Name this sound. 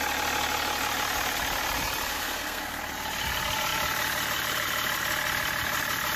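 diesel engine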